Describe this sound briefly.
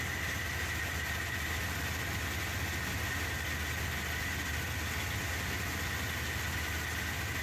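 A brand-new engine idling steadily.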